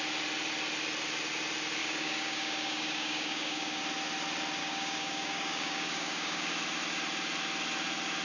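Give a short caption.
Van's RV-6's piston engine and propeller droning steadily at cruise power, heard from inside the cockpit, with an even hiss over the engine tones.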